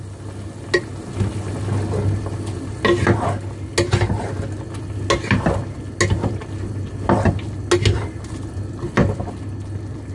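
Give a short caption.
Wooden spatula stirring chicken, cauliflower and bell pepper in a stone-coated pot on the stove, knocking against the pot over a steady sizzle.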